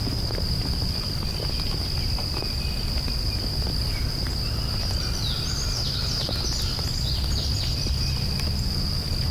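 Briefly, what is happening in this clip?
A steady, unbroken high-pitched insect chorus, with a songbird singing three short bouts of quick sweeping notes, and a low steady rumble underneath.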